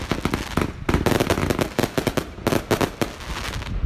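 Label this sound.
fireworks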